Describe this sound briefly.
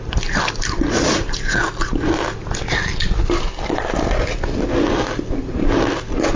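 Ice chunks coated in matcha powder being bitten and chewed, close to the microphone: dense, irregular crunching.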